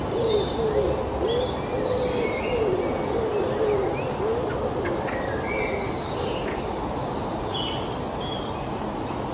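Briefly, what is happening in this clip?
Birds calling outdoors.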